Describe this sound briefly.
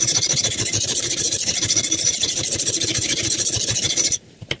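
A sharpening stone on a Hapstone R2 guided sharpener's arm is stroked rapidly back and forth along a clamped knife blade's edge, making a continuous gritty rasping.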